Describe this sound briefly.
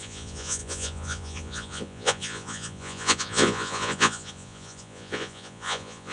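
Close-up chewing and crunching of crispy fried chicken.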